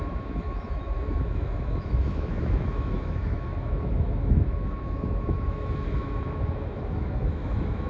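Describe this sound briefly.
Low steady rumble of a large passenger ro-ro ferry's machinery as it approaches under power, with a faint high whine that comes and goes and wind buffeting the microphone.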